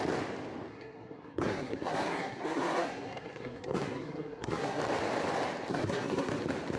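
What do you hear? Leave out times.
Neighbourhood fireworks and firecrackers going off without a break: overlapping bangs and crackling that keep rising and falling in loudness.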